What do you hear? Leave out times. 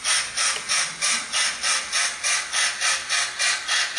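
Steam locomotive sound from a model FS 685 steam engine.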